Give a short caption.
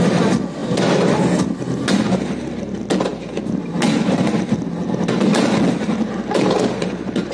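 Aerial firework shells bursting overhead.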